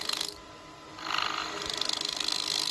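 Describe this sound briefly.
Wood lathe started up, its motor whining up to speed after a few clicks.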